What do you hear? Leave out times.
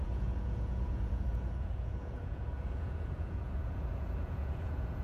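Semi-truck cab at highway speed: a steady low engine drone and road noise, with a faint steady whine above it.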